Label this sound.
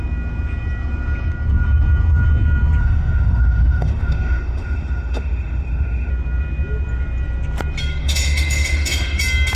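crossing bell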